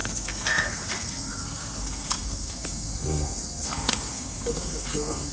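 Steady high-pitched insect chirring, with a few faint short calls and clicks over it.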